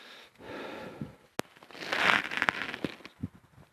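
Handling and movement noise from a handheld camera being carried around a car: uneven rustling and scuffs with a few small knocks, a sharp click about one and a half seconds in, and the loudest rustle a little after two seconds.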